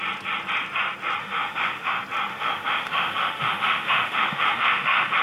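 Steam locomotive chuffing in a steady, even rhythm of about five chuffs a second, the sound of a model HO-scale Southern Pacific steam locomotive running past.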